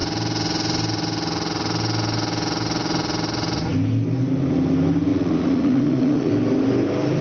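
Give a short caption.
Custom-built Ford 347 stroker small-block V8, built on a Boss 302 block with forged internals and a Holley carburetor, running on an engine dynamometer.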